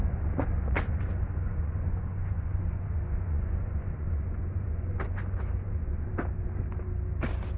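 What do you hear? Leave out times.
Knife cutting and prying at the thick peel of pequi fruit by hand: scattered short, sharp clicks and cracks over a steady low rumble.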